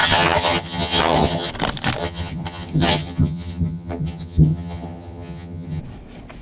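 Foil wrapper of a 2020 Topps Series 1 baseball card pack crinkling and tearing as it is opened, loudest over the first three seconds. After that come softer rustles and light clicks of the cards being handled, dying away near the end.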